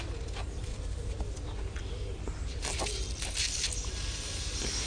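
Air hissing in uneven spurts from a small puncture in an inflated wheelbarrow inner tube, starting about three seconds in. The leak is in the sidewall, which the owner suspects was pinched by a tyre lever.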